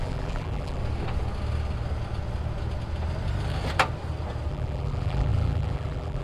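A vehicle engine running low and steady, with a single sharp knock about four seconds in.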